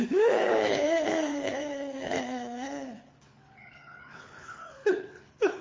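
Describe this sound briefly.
A man's voice: a sigh.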